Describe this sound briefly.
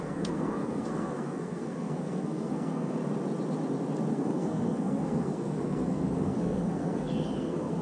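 Steady low outdoor rumble of background noise.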